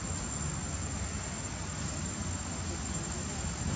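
Forest ambience: a steady high-pitched insect drone over an even low rumble.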